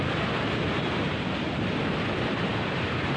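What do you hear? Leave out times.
Steady rushing noise of wind and sea surf, even and unbroken.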